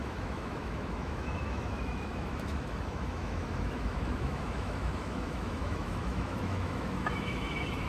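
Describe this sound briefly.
Steady city street traffic noise.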